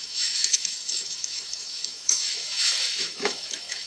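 Hands handling a washing machine's control board and its wires: faint rustling and small clicks, with one sharp click about two seconds in.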